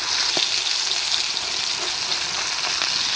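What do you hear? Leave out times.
Pomfret fish frying in shallow oil on a griddle with curry leaves, a loud steady sizzle.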